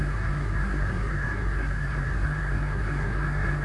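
Steady low hum with a thin, high, steady whine above it, unchanging throughout.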